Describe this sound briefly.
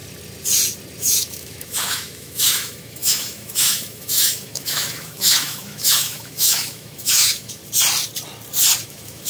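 A broom sweeping muddy water and slush off a concrete slab.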